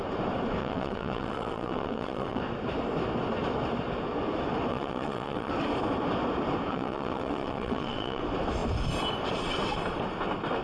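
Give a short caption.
JR E233-3000 series electric train pulling out of a station.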